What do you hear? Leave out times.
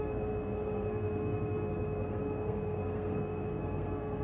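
Hoover front-loading washing machine running with a steady motor whine over a low rumble, its drum choked with foam: a suds lock, where excess suds keep the machine from spinning normally.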